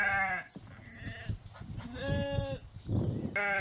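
Newborn goat kid bleating three times: a wavering bleat at the start, a steadier one about two seconds in, and a short one near the end.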